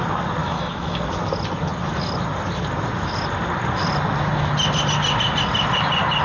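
Insects chirping in the grass: a steady high-pitched buzz throughout, with short higher calls about once a second, and from about five seconds in a rapid run of short chirps, about five a second.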